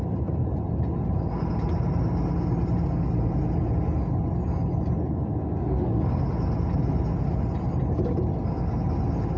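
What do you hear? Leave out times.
Steady engine and tyre rumble of a car driving on a highway, heard from inside the cabin, with a few short clicks and several brief higher hisses over it.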